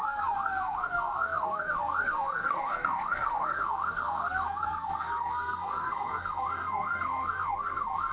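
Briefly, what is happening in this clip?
Two emergency sirens of fire-rescue vehicles running at once.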